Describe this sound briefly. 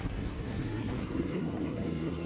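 Dual-sport motorcycle engine running steadily under way on a dirt road, its note rising and falling a little, with wind rushing over the microphone.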